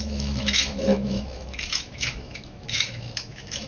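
Beyblade spinning tops battling in a plastic stadium: short sharp clicks and scrapes as they strike each other and the stadium wall, over a low whir that fades out about two seconds in.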